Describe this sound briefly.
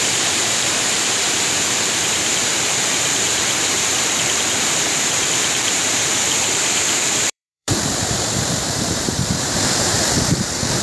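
Waterfall rushing: a loud, steady noise of falling water.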